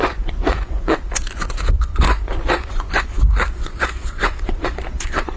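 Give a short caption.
Close-up crunching and chewing of crispy guoba (lattice-shaped fried grain crisps), with many quick, sharp crunches one after another.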